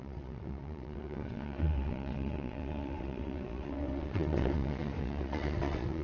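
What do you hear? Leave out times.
An electric commuter train pulling out and running, heard from inside the carriage: a steady low rumble with the clack of wheels over rail joints.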